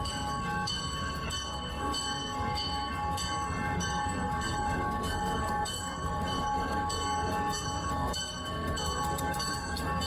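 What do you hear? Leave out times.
Grade-crossing warning bell ringing steadily with evenly repeating strikes.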